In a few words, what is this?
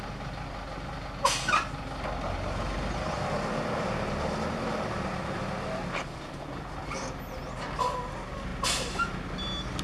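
dump truck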